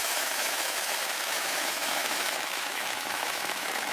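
Steady sizzle of pork offal being flash-fried in hot oil in a large wok. It eases off slightly and cuts off abruptly at the very end.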